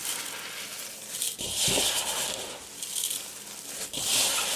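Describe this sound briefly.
Bare hands squeezing and crumbling dry, powder-coated chalky chunks: a run of irregular soft crunches with crumbs and powder spilling.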